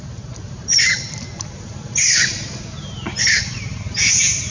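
Baby monkey crying: four shrill, high-pitched cries about a second apart, each dropping in pitch.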